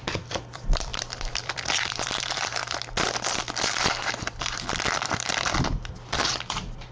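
Foil wrapper of a football trading-card pack being torn open and crinkled: a run of sharp crackles and rustles that stops about six and a half seconds in.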